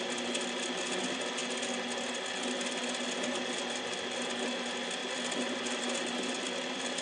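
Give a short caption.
Harbor Freight 7x10 mini lathe running steadily with a chainsaw piston spinning in its chuck: a steady motor and gear hum with a high whine.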